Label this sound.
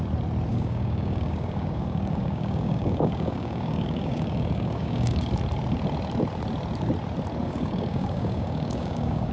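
boat engine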